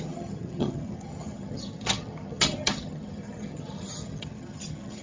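Several sharp clicks and knocks in the first half, the loudest just past two seconds in, over a steady low hum.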